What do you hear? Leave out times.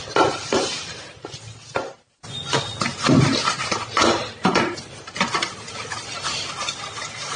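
Hands kneading a stiff semolina-and-flour dough in a stainless steel bowl: faint, irregular soft thumps and taps as the dough is pressed and pushed against the metal.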